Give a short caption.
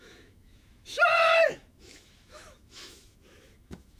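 A person screaming.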